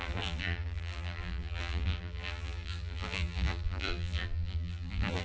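Footsteps going down a flight of stairs: soft, irregular thuds and clicks over a steady low hum.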